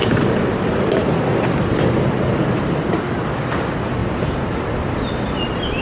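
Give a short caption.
City street ambience.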